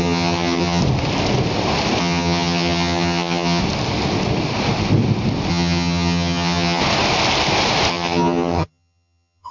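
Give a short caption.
Heavy rain falling steadily, with low rumbles of thunder rising and falling several times.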